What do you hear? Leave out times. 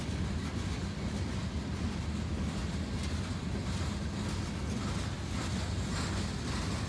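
Freight train of hopper cars loaded with crushed stone rolling past, a steady rumble with the wheels clicking over rail joints.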